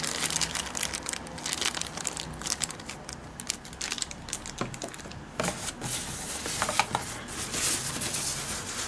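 A clear plastic bag and white tissue-paper packing being handled and crumpled by hand: dense crinkling and rustling with many sharp crackles, loudest just before the end.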